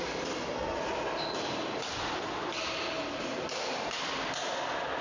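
Badminton rackets hitting shuttlecocks: sharp, irregular pops from several courts at once, echoing in a large sports hall, over a low murmur of voices.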